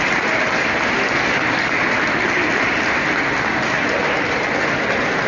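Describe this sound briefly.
Crowd applauding: many people clapping at once, steady throughout.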